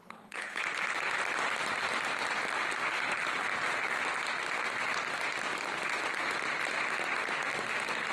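Audience applauding. The clapping breaks out about half a second in and carries on steadily.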